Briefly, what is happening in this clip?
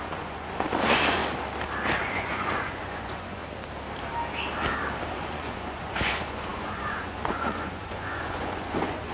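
Crows cawing repeatedly in the background.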